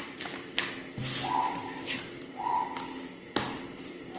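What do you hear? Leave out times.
Tarot cards being handled on a wooden table: soft rustles and light taps of cards.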